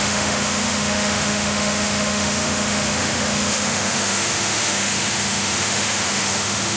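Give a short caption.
Engine-driven pressure washer running steadily, its high-pressure water jet hissing as it sprays a brick wall.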